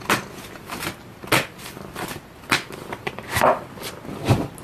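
A deck of tarot cards being shuffled and handled by hand: an irregular run of sharp card snaps and taps, about two a second.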